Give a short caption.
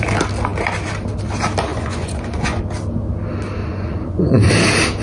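A paper packet rustles and crinkles as it is opened, with small clicks and lighter handling as dried cannabis buds are taken out.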